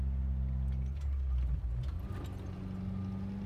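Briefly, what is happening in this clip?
A Jeep's engine running as it drives along beach sand, heard from inside the cab.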